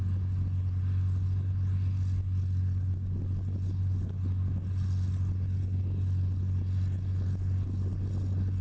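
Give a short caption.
John Deere track tractor's diesel engine running steadily under load as it pulls an AerWay tillage tool, a deep even drone.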